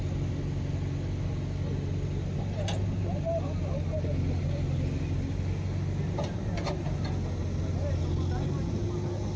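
Diesel engine of heavy machinery idling steadily, with distant voices of workers and a few sharp metallic knocks, one about a third of the way in and two close together past the middle.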